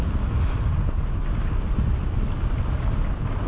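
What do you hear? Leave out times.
Wind rushing over a helmet-mounted GoPro's microphone while cycling: a steady, loud low rumble with a lighter hiss above it.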